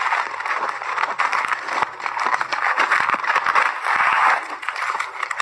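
Crushed refrozen ice crunching as a gloved hand digs into it and squeezes it together in a metal pan: a dense, continuous crackle of many tiny clicks.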